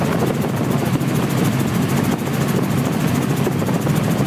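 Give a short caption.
Helicopter in flight: steady rotor and engine noise.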